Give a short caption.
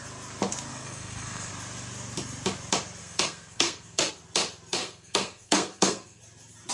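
Hammer driving a 4 cm nail into the 12 mm plywood side of a speaker box.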